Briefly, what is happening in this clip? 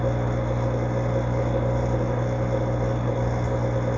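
Fish-tank pump running with a steady hum and a faint even hiss.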